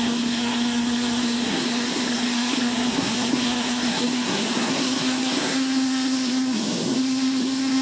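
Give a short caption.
Rolls-Royce Trent 1000 turbofan on a Boeing 787 running up during an engine start.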